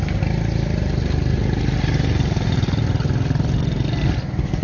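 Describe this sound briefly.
A small engine idling steadily: a low, even rumble with a rapid firing pulse.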